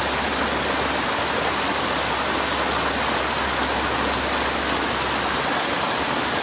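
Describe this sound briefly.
Steady rush of water from a rocky stream cascading over small falls.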